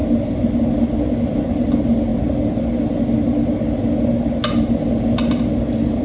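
Steady low hum of reef aquarium pumps, with two short sharp clicks about three-quarters of the way through.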